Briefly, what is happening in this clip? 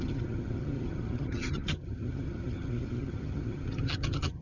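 A steady low rumble throughout.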